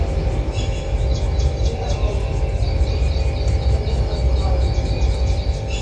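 Rose-ringed parakeet making a quick run of soft, high clicking ticks, about four a second, while eating chapati, over a steady low rumble.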